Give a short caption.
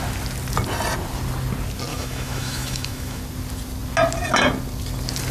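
Silicone spatula stirring and scraping butter, sugar and chopped dark chocolate around a glass bowl set over a pan as they melt.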